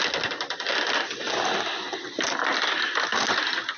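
Crisp crunching in packed snow: a quick run of crackles at first, then scattered crunches and a few sharp clicks.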